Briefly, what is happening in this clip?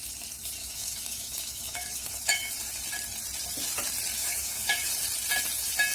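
Sliced onions, fresh curry leaves and dried red chillies sizzling in hot oil in a steel pot, the onions fried light brown.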